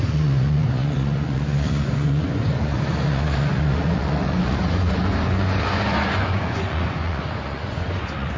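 City street traffic: car engines running with a steady low hum, and one car passing about five and a half seconds in.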